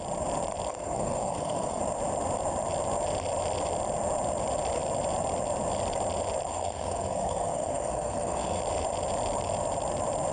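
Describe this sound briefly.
Steady rush of wind and tyre noise from a bicycle descending a paved road at speed, picked up by a handlebar-mounted camera.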